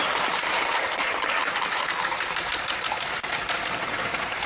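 Motorcycle engine running with a rapid, irregular ticking clatter.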